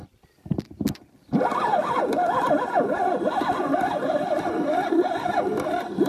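Carp reel's drag buzzing as a hooked carp pulls line off the spool, its pitch wavering up and down with the fish's runs. It breaks off for about a second with a couple of clicks, then buzzes steadily again.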